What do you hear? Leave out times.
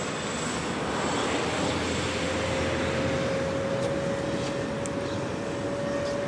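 Radio-controlled scale model of a Canadair CL-84 tiltwing flying, its propellers giving a steady whine.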